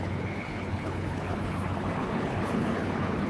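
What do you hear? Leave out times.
Steady room noise with a constant low hum, and no distinct event standing out.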